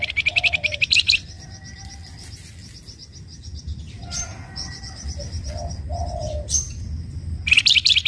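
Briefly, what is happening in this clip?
Caged flamboyan songbird singing.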